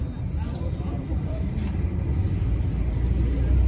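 Steady low outdoor background rumble with a faint hiss, with no racket strikes. The rumble swells slightly near the end.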